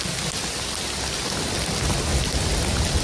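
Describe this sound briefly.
Steady rain falling, with scattered single drops tapping sharply close by and a low rumble that swells and fades.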